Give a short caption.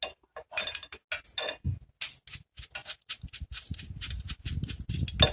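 Metal tool parts clinking and rattling, with short ringing clinks, as a brake caliper wind-back tool and its adapter are handled and fitted to the rear caliper.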